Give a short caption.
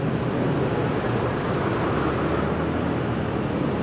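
Steady wind and street-traffic noise heard while riding a motorbike through the city.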